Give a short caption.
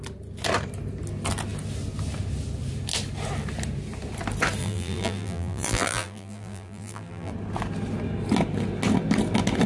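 A plastic pen jar being opened by hand: irregular clicks, knocks and rustles as the red screw cap is worked at and twisted off.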